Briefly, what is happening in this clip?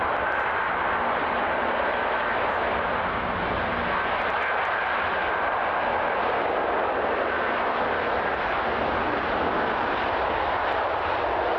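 Airbus A330 twin jet engines at takeoff power as the airliner rolls down the runway and climbs away: a loud, steady roar with a faint high whine riding on it.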